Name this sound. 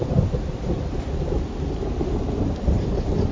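thunderstorm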